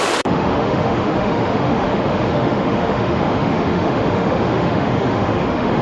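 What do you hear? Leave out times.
River water rushing steadily over shallow rocky riffles.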